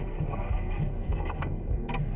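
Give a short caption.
Steady low rumble inside a moving car.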